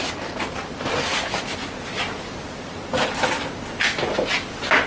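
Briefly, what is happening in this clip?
Scattered knocks, clicks and rustles of someone handling and setting down lightweight reflector boards and stepping about in sandals on a concrete floor.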